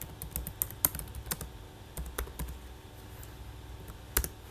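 Typing on a computer keyboard: a quick, uneven run of key clicks over the first two and a half seconds or so, then one louder key strike near the end.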